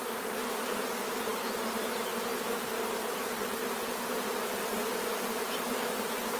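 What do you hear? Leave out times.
Honeybees from an opened hive humming steadily, a low even buzz of many bees in the air and on the combs.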